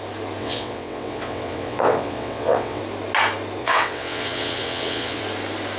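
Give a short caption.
Dried bee pollen granules poured from a plastic scoop through a plastic funnel into a glass jar: a hissing trickle of pellets in stretches, broken by about five sharp knocks of plastic against the funnel and jar.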